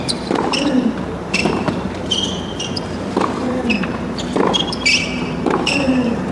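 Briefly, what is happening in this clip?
Tennis rally on a hard court.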